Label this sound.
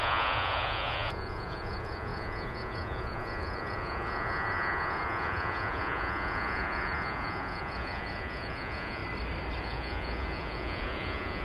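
jet engine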